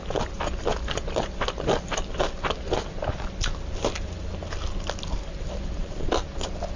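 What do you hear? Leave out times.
Close-miked chewing of mayak gimbap, a small seaweed-wrapped rice roll, with many quick, wet mouth clicks and smacks.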